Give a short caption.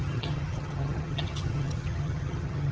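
Steady low outdoor rumble.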